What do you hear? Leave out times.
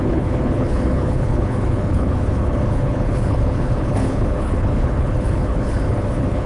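Steady engine and road noise of a car driving.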